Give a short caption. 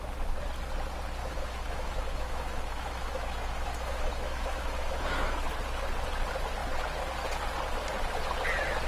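A steady rushing hiss that slowly grows louder, over a low steady hum.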